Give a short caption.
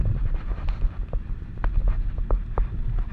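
Road noise inside a moving car's cabin.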